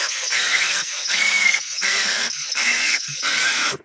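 A man blowing forcefully into a balloon through a bottle-cap nozzle glued to the centre hole of a CD, inflating it in about six or seven hard breaths with short pauses between them. The rushing air carries a wavering, squealing whistle.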